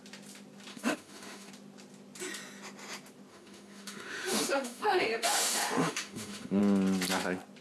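Human voices without clear words in the second half, with a short noisy burst in the middle and a held pitched vocal sound about a second long near the end. A faint steady hum runs underneath.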